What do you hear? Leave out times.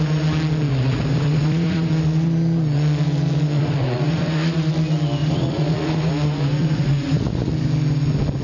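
Multirotor drone's Tiger Motor MT-4006 brushless motors and propellers, heard from the onboard camera.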